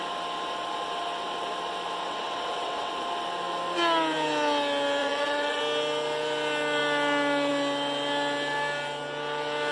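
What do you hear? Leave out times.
Harbor Freight benchtop thickness planer running with a steady high whine.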